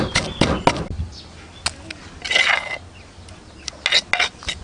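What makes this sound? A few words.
mortar and pestle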